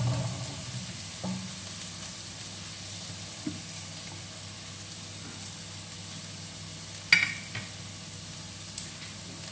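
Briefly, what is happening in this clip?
Onion and ginger sizzling steadily in hot oil in a stainless steel pot, with a utensil clicking and scraping against the pot as they are stirred.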